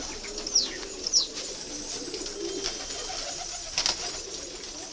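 A flock of domestic pigeons cooing, many low warbling calls overlapping, with a few thin, falling high calls about a second in.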